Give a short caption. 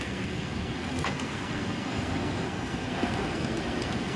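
Steady background hum with irregular light clicks and clinks, about a dozen, spread at uneven intervals: parts and tools being handled while a fuel tank is fitted to a scooter.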